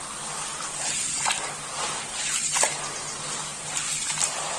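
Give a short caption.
Hands crushing and crumbling wet sand-cement and red dirt in a basin of muddy water. Gritty crunching and squelching come in irregular bursts, with water sloshing and grit splashing down.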